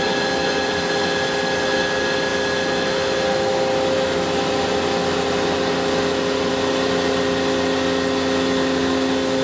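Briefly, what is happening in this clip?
Tormach PCNC 1100 spindle running a compression cutter through Richlite while a shop vacuum draws air and chips through the dust shoe: a steady machine hum of several held tones over an even hiss.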